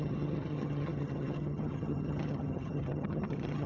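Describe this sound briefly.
Motorcycle engine running steadily while riding, mixed with wind rumble on the microphone.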